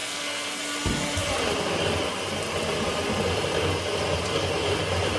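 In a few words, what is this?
frying pan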